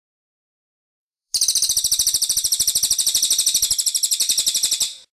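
Recorded songbird call: a fast, even, high-pitched rattle of about a dozen notes a second, starting about one and a half seconds in and lasting about three and a half seconds before it stops.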